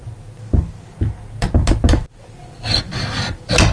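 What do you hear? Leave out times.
A Y-shaped vegetable peeler gripped in a prosthetic hook, scraping strips off a sweet potato and knocking against a wooden cutting board.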